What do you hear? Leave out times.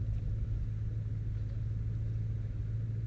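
Pickup truck engine idling with a steady low hum.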